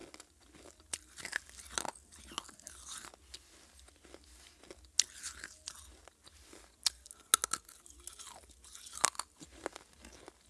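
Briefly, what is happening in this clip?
Shards of a fired terracotta clay pot being bitten and chewed: a long run of irregular sharp crunches and cracks, with a few louder snaps.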